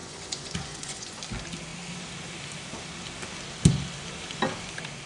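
Melted butter sizzling gently in a frying pan as pre-boiled potato halves are laid in, with scattered small ticks and a sharper knock about three and a half seconds in.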